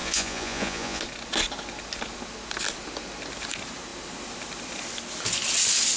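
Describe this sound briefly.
Handling noise: scattered clicks and light knocks as the camera and small cable parts are moved about.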